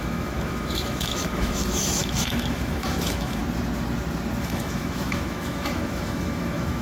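Light handling noise: scattered small clicks and rustles, with two sharper clicks about a second in and about two and a half seconds in, over a faint steady hum.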